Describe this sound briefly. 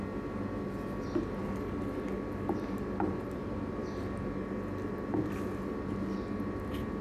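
A vegetable sauce thickened with cornstarch slurry cooking in a frying pan, over a steady hum, with about eight sharp clicks of a utensil against the pan spread through.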